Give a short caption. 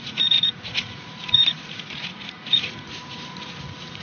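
Handheld metal-detecting pinpointer (Garrett Pro-Pointer) giving a few short high beeps, one a quick triple, as it is moved over and into the hole, each beep signalling metal in the soil near its tip. Between the beeps its tip scratches and crackles in dry straw and hard dirt.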